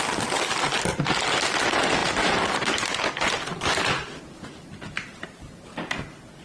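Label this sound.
plastic packaging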